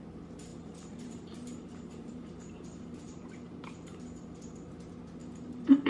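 A person chewing a bite of fried chicken sandwich: many small clicking mouth sounds over a faint steady hum. About five and a half seconds in comes a brief, loud vocal sound.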